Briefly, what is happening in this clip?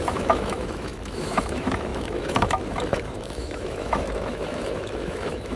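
RC scale crawler truck driving slowly over dry, cracked mud: a steady whir from its motor and gear drivetrain, rising and falling with the throttle, with scattered clicks and crunches as the tyres climb over hard dirt clods.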